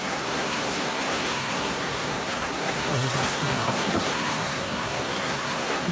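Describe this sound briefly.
A river rushing steadily over rocks, as an even wash of water noise.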